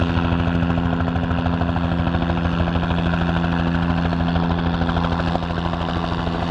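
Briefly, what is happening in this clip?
A light turbine helicopter flying overhead, its turbine whine and rotor running steadily.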